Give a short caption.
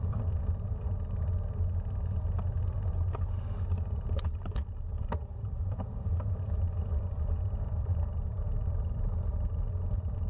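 Steady low rumble of wind buffeting an action camera's microphone and bicycle tyres rolling over brick and cobbled paving.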